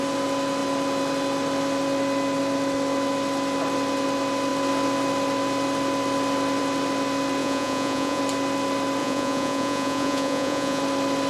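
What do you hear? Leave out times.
Spindle shaper with a power feeder running steadily, a constant machine hum with a strong pitched whine.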